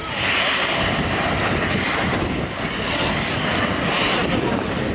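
Jet aircraft engine noise: a steady rumble with hiss and a faint high whine, swelling briefly about half a second in.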